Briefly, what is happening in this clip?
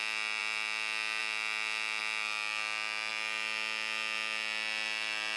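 Red Fin .049 model diesel, a tiny two-stroke compression-ignition engine, running flat out on a test stand with its propeller spinning: a steady high-pitched buzz that holds its speed with only slight drift in pitch.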